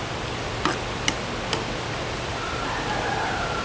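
Three light clicks about half a second apart, a ladle tapping against the pot while skimming foam off the soup, over a steady faint hiss. A faint, steady high tone comes in near the end.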